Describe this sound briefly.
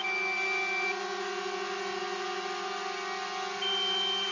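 DJI Mavic Mini's propellers buzzing steadily as it hovers and moves.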